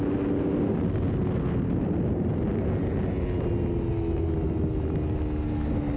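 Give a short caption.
Aprilia Tuono V4 Factory's V4 engine heard on board at track speed, its pitch falling and climbing several times as the rider brakes and accelerates through corners, over a steady rush of wind on the microphone.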